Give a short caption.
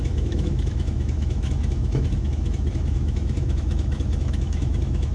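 An old Ford pickup's engine idling steadily, heard from inside the cab with the hood up.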